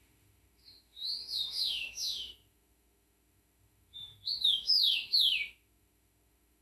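Captive rufous-collared sparrow (tico-tico) singing twice: two short phrases of clear, downward-sliding whistled notes, the first about a second in and the second, louder, about four and a half seconds in.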